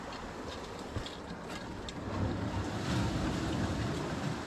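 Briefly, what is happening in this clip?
Sea surf washing among rocks, with wind blowing on the microphone.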